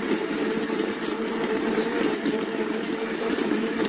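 Electric countertop blender motor running at a steady speed, loud and even, as it liquefies cherries with sugar and water into juice.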